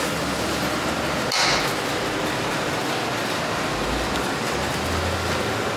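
Steady room hiss with a single sharp slap about one and a half seconds in that dies away quickly.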